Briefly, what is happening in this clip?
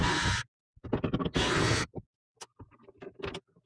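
Scraping and clicking of hands and a screwdriver on the plastic housing of an HP OfficeJet Pro 8125e printer while its side-panel screws are taken out.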